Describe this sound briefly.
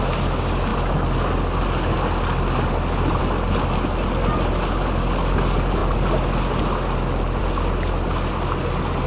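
Motor of an open canal tour boat running at a steady cruising speed, a constant low hum, with water washing along the hull and some wind on the microphone.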